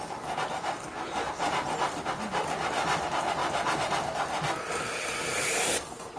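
Waffle batter being beaten by hand in a glass bowl, a steady scraping of quick, even strokes. Near the end the sound turns brighter and hissier for a second or so, then stops suddenly.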